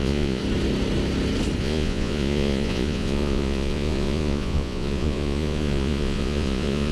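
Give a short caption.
Off-road buggy's engine running hard while driving, heard from the driver's seat.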